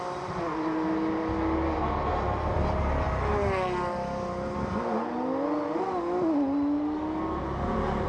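Touring race car engines passing at speed, each engine note dropping in pitch as a car goes by. In the middle, another engine's pitch wavers and climbs before settling.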